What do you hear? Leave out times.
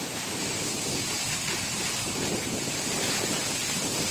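Wind rushing over the microphone during a downhill run, mixed with the hiss and scrape of edges sliding over packed snow.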